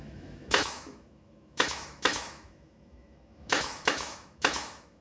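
Pneumatic nail gun firing six times into the wooden chair frame, each a sharp bang with a short hiss of air, in two quick groups of three.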